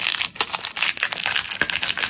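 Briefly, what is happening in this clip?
Paper stickers being shuffled and handled in short scattered rustles and light clicks.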